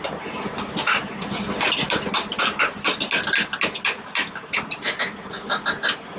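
A spatula scraping and clicking against a metal oven tray as roasting potato pieces are turned over, in a quick irregular run of scrapes and clicks that thins out near the end.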